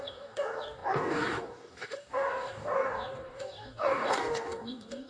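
Several dogs barking and whining in about four bursts, their calls overlapping.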